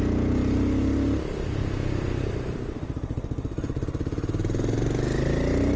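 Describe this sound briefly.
Mash Dirt Track 650's 657cc air-cooled single-cylinder engine and exhaust under way.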